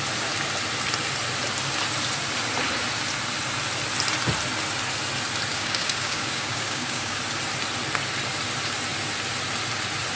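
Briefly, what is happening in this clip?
Potato strips frying in vegetable oil in a skillet, a steady sizzle, with the low hum of the range hood fan beneath.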